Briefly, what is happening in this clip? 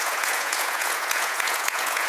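An audience clapping steadily.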